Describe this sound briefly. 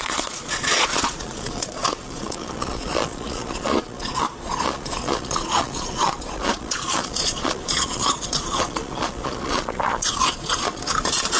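Freezer frost (powdery white ice) being bitten and chewed close to a lapel microphone: a dense run of irregular crunches and crackles, with a few louder crunches.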